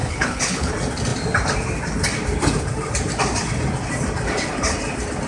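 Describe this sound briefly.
Bowling alley lane noise: a steady low rumble of balls rolling down the lanes.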